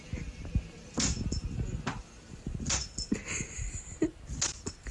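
Three sharp slaps about a second and a half apart, made during hand-and-paw play between a cat and a person at a wall corner. A faint, short, wavering squeak comes near the end.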